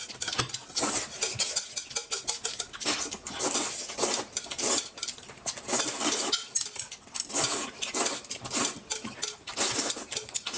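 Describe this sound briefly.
Eating utensils clicking and scraping against dishes during a meal, in a dense, irregular patter of short knocks.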